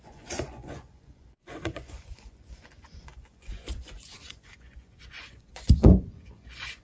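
The wide flat tip of a Ratnik 6E6 multitool working the adjustment turret cap of a red dot sight on a rifle: light scraping and small clicks, metal on metal. One heavier knock comes just after five and a half seconds in.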